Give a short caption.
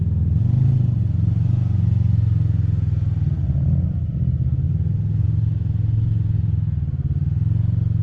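Kawasaki KRX 1000's parallel-twin engine running under load while it climbs through sand and over rock, its note swelling and easing a few times with the throttle.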